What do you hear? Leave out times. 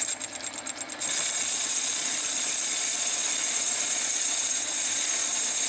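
Small metal lathe running with a cast model wheel spinning in its four-jaw chuck while the tool takes a facing cut across the wheel's back.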